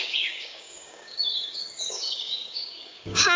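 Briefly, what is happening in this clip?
Small birds chirping and twittering in quick, high, falling calls.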